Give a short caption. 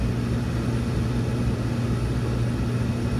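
Propeller airplane engine drone heard inside the cabin: a steady low hum of constant pitch over a wash of engine and air noise.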